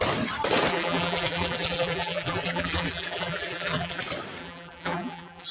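Gunfire in a street clash. A few shots at first, then rapid shooting runs together for several seconds and fades. Near the end come three single shots, a little over half a second apart.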